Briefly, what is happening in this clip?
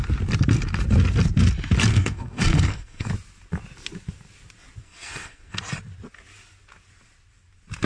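Plastic trim cover on the passenger side of a Peugeot 308 II's centre tunnel being pulled off by hand: a run of sharp clicks and knocks as its clips let go and the plastic rubs and scrapes.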